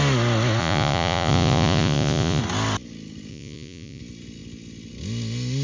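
Chainsaw cutting through lake ice, its engine pitch dipping and recovering as the bar takes and loses load. About three seconds in it cuts off suddenly to a much quieter low rumble, and the saw's engine rises again near the end.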